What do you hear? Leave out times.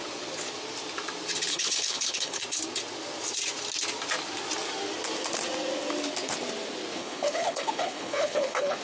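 Small handling sounds on a workbench: scattered clicks, taps and rattles.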